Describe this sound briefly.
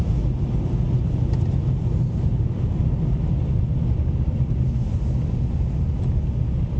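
A car driving on city roads: a steady low rumble of tyres and engine, with a few faint knocks from the road surface.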